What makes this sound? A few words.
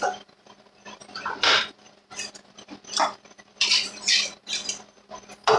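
metal parts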